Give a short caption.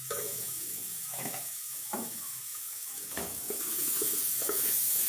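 Seasoning and smoked paprika sizzling in hot lard in an aluminium pressure cooker while being stirred with a wooden spoon, with scattered knocks of the spoon against the pot.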